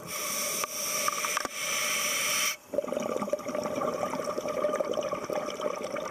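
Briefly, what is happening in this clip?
Scuba diver breathing through a regulator underwater.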